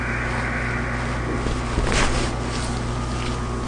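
Chiropractic towel neck pull: a slow breath out, then about two seconds in a short, rough crackling burst as the neck is pulled, the kind of joint cracking these adjustments aim for, followed by a thump at the very end.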